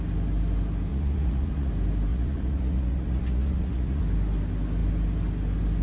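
Steady low drone of the boat's engine running, an even hum that does not change.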